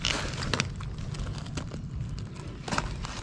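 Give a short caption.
Crunching and rustling of leaf litter and loose stones underfoot on a muddy riverbank, in short scattered crackles.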